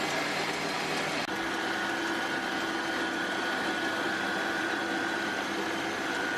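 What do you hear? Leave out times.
Electric stand mixer running at a steady speed, its wire whisk beating eggs in a stainless steel bowl. A steady whine.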